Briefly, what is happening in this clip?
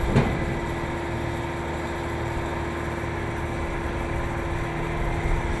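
Eagle OTR debeader running with a steady machine hum as its arm pulls the steel bead bundle out of an OTR tire.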